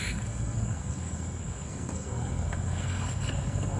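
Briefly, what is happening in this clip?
Steady, high-pitched chirring of insects.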